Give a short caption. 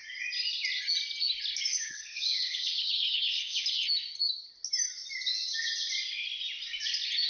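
Birds singing and chirping, many short calls and trills overlapping into a continuous chorus.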